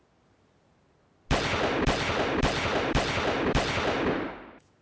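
Five loud pistol shots in quick succession, about half a second apart, each trailing a long echo so that they run together. They stop abruptly about four and a half seconds in.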